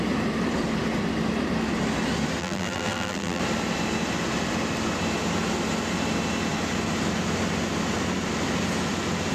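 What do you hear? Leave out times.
Mack dump truck's diesel engine running steadily while the hydraulic hoist raises the dump bed.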